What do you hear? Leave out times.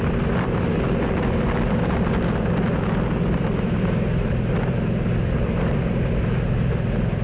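Steady drone of a vehicle driving at an even speed, its engine and road noise mixed with a rush of wind from the sandstorm.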